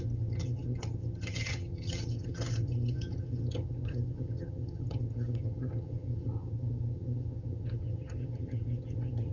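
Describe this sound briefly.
A steady low hum.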